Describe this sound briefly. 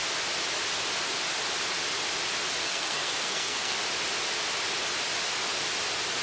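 Waterfall pouring over a rock ledge: a loud, steady, hissing rush of falling water that does not change.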